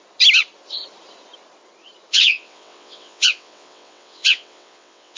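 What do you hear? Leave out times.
A flock of Eurasian tree sparrows chirping.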